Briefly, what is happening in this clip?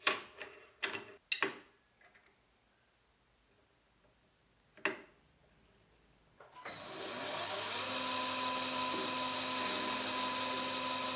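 Workshop machining.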